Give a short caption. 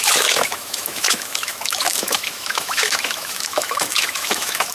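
Water lapping and sloshing against an anchored kayak's hull, with irregular small splashes and knocks.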